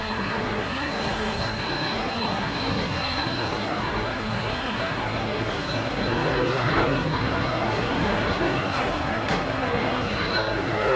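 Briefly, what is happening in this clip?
Jet engines of a Boeing 737-800 at takeoff thrust.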